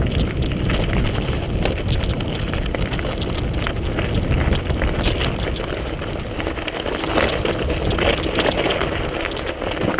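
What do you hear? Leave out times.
Mountain bike rolling down a loose stony track, heard from a camera riding on the bike: tyres crunching over gravel and rocks with a continuous rumble and many small rattles and knocks from the bike. One sharper knock stands out late on.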